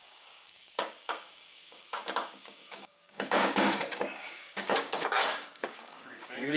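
Metal clinking and rattling as hardware and tools are handled against a snowmobile's aluminium tunnel: a few sharp clicks, then two louder bouts of clattering about halfway through.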